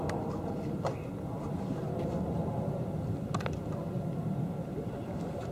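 Steady low outdoor background noise with faint voices and a few light clicks.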